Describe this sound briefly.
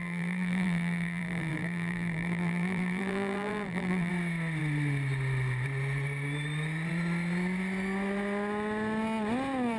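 Historic Formula 3 racing car engine at racing speed, heard onboard: revs climb through the gears and drop under braking for slow corners.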